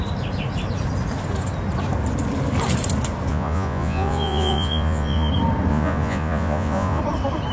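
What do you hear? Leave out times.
Brown hens clucking.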